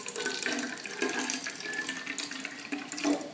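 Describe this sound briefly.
Water pouring from a plastic measuring jug into a plastic water bottle, a continuous splashing trickle whose pitch rises slowly as the bottle fills.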